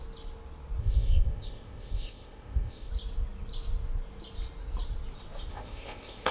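A small bird chirping repeatedly, a quick run of short falling notes about three a second, over a low rumble. A few sharp clicks near the end.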